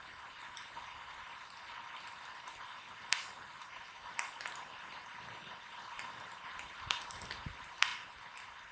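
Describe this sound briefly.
Wood fire crackling softly, with irregular sharp pops and snaps over a faint hiss.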